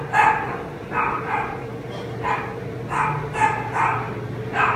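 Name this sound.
dog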